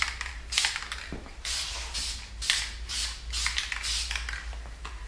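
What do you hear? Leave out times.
Aerosol can of clear coat spraying in many short hissing bursts with brief gaps between them, over a steady low hum.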